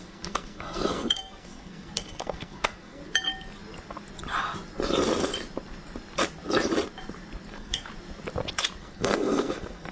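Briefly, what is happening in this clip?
Repeated slurping of soupy noodles, with chewing, and chopsticks clinking against a ceramic bowl now and then.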